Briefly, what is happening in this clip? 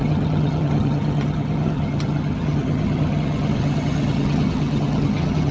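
1958 Chevrolet Viking 60 wrecker truck's engine idling steadily.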